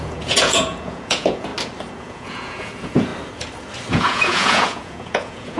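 Tire irons clicking and knocking against a spoked motorcycle wheel's rim as a stiff tire bead is pried and worked, in scattered strikes, with a short hiss about four and a half seconds in.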